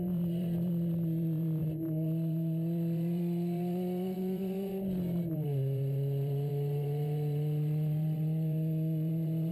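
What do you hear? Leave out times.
Car engine heard from inside the cabin while driving hard, its pitch climbing slowly as it pulls.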